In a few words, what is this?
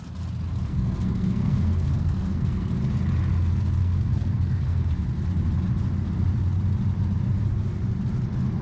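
boat engine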